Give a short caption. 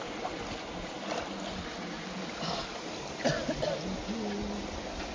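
Stream water running steadily, with faint voices now and then.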